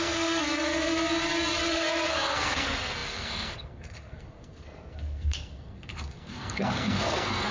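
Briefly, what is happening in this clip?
Small quadcopter drone's propellers whining as it hovers and comes down to land.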